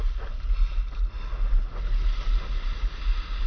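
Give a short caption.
Wind buffeting an action camera's microphone with a steady low rumble, over water rushing and splashing around a surfboard moving through small waves, swelling and dipping throughout.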